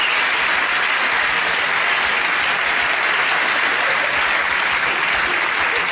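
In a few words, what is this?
audience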